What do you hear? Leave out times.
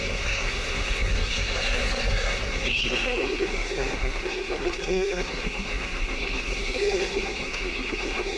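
Electric go-kart motor whining, its pitch slowly rising and falling as the kart speeds up and slows through the corners, over a steady rush of wind and tyre noise.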